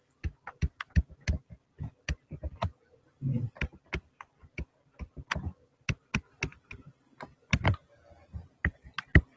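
Stylus tapping and clicking on a pen-input surface during handwriting: an irregular run of sharp little clicks, several a second, with short pauses between strokes.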